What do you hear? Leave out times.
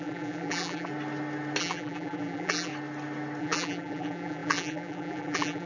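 Metal spoon and vegetables clinking and tapping against a granite-coated nonstick pot as ingredients go in and are stirred.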